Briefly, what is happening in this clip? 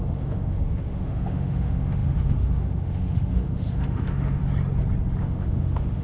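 Boat engine running at low speed, a steady low hum.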